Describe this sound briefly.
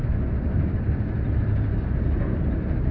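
Wind rumbling on the microphone: a steady low buffeting.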